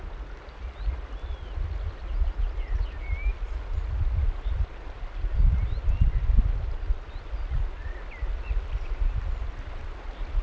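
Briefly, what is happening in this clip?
The Lech river flowing steadily past a rock shelf, its water rushing and lapping at the edge. Low gusts of wind buffet the microphone now and then, and a few short, high chirps from small birds come through.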